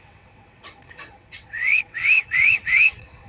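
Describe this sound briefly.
Alexandrine parakeets giving short rising whistled calls.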